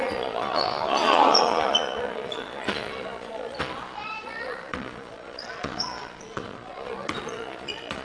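Basketball dribbled and bounced on a hardwood gym floor, a series of sharp knocks, with short high sneaker squeaks among them. Spectators' voices swell briefly about one and a half seconds in, then settle.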